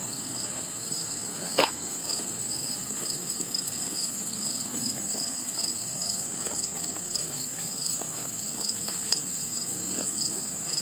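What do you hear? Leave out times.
Insects calling.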